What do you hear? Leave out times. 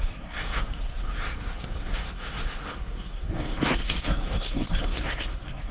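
Close-up handling noise from a climber on a rock crack: jacket and body rustling and scraping against the rock, with carabiners and gear on the harness clinking.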